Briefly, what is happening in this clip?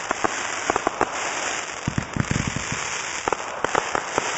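Consumer firework cakes firing aerial bursts: a dense, continuous run of pops and crackles.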